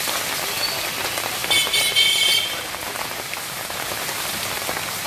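Pouring rain falling steadily on a street, with a vehicle horn sounding once for about a second near the middle.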